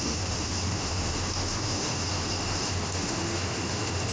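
Batter frying in hot oil in a kadai: a steady low sizzle with light crackling.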